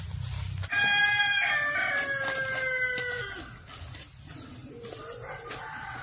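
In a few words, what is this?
rooster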